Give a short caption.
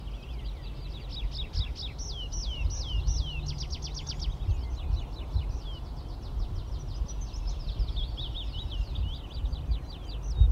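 Small birds twittering in rapid, repeated high trills, in two long spells, with gusts of wind rumbling on the microphone underneath.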